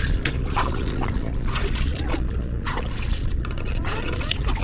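Light splashing of someone wading through shallow water, with scattered small clicks over a steady low rumble.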